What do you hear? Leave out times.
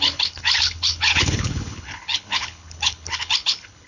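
Wild birds chirping in quick, scattered calls, with wing flutters and splashing from dark-capped bulbuls bathing in shallow water. A few sharper knocks stand out, and a low hum comes and goes.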